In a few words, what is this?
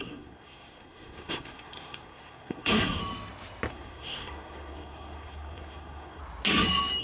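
hammer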